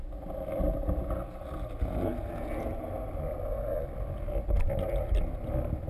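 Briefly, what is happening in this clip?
Underwater sound of carp feeding: irregular clicks and knocks over a murmur of moving water.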